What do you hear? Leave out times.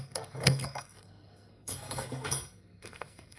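Clear plastic bag crinkling and crackling as it is cut open and handled.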